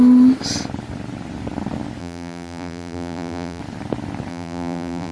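Two kittens purring, a soft, steady, low rumble. At the very start a short hummed voice note dies away in under a second.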